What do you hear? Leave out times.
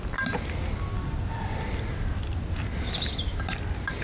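A metal spoon mixing a mayonnaise-dressed salad in a bowl, with a few sharp clicks of the spoon against the bowl.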